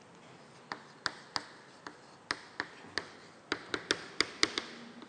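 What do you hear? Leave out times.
Chalk writing on a chalkboard.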